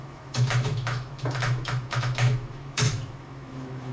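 Typing on a computer keyboard while logging in: a quick run of key clicks, then a single louder keystroke about three seconds in.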